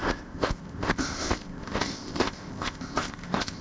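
Fillet knife scoring a sucker fillet, crunching through the small crisscrossing bones with each cut down to the skin: a string of short, crisp crunchy clicks, about two or three a second.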